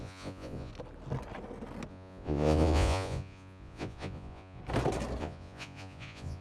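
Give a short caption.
Garbage truck on a cardboard recycling collection: the engine runs steadily at idle under a string of clunks, knocks and rattles from the collection work.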